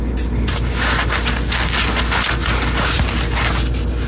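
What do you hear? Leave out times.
Light handling noises: a small knock as the sneakers are set down on their cardboard shoebox.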